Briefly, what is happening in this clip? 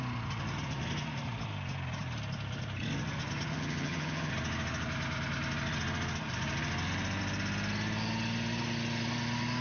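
Small engine of a motorised snow vehicle running while under way.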